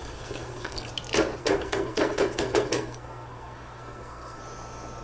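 Water splashing and sloshing in a bucket as a crabapple seedling's root ball is swished through it to wash the soil off the roots. A quick run of splashes comes about a second in and lasts until about two and a half seconds in, then it goes quieter.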